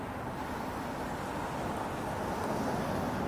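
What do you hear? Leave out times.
Steady road traffic noise: a constant hum of passing cars.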